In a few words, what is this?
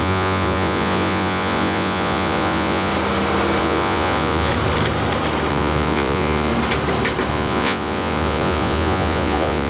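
truck engine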